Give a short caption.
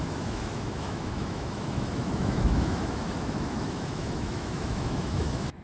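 Heavy ocean surf surging into limestone chasms and blowholes, with wind buffeting the microphone, and several heavier surges swelling up through the noise.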